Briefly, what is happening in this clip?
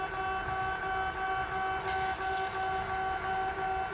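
Japanese level-crossing warning alarm ringing a steady, repeated pitched tone.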